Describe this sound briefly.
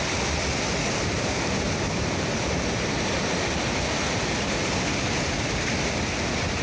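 Surf breaking on a beach with wind buffeting the microphone, a steady rushing noise with a low rumble.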